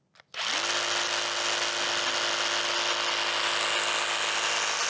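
Cordless power tool switched on about half a second in after a couple of small clicks, spinning up quickly and then running with a loud, steady whine at one pitch.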